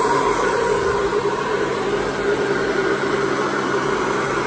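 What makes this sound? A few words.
hair dryer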